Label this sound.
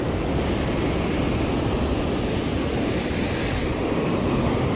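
waterfall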